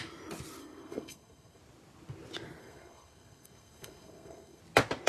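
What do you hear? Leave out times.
Light knocks and taps of rubber stamping supplies handled on a tabletop as a cling stamp is inked and pressed onto cardstock.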